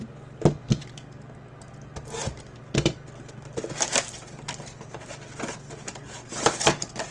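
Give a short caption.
A sealed cardboard trading-card box being picked up and handled: a series of sharp taps and knocks.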